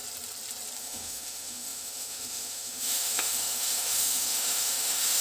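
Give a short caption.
Chopped onions and tomatoes sizzling in oil in a pan, stirred with a metal spatula that knocks and scrapes against the pan now and then.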